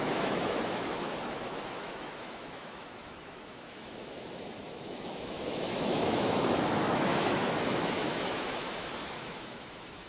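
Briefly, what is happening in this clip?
Ocean surf breaking and washing up a sandy beach.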